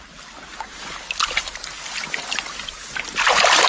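Shallow river water trickling with small drips and taps around a landing net, then a loud splash near the end from a brown trout at the surface in the net.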